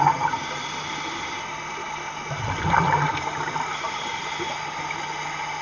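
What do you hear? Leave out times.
Underwater sound of a scuba diver breathing through a regulator.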